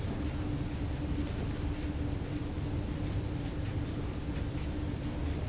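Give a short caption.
Loud, steady hiss of recording noise with a constant low hum running through it. It switches on abruptly just before and does not change.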